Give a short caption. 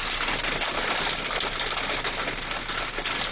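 Hail and heavy rain pelting a parked car.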